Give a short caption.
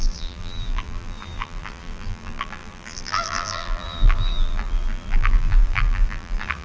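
Merriam's wild turkey tom gobbling several times.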